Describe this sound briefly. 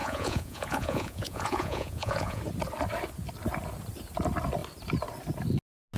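Hippopotamuses in a pool, a steady run of short, irregular animal noises and clicks.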